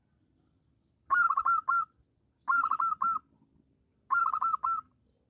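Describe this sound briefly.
Zebra dove (perkutut) singing.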